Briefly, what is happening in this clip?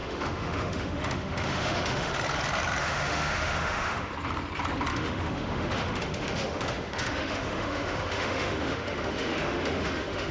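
Tractor diesel engine running steadily as the tractor drives along, heard close up from the seat.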